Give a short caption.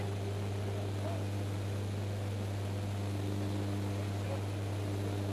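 Propeller airplane's engine drone heard inside the cabin in flight: a steady deep hum with several steady higher tones over it.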